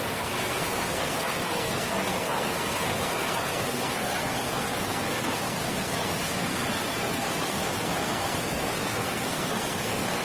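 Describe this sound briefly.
Cassiterite sand separating plant running: a steady, even rush of flowing water and slurry mixed with the running of jig, shaking-table and slurry-pump machinery.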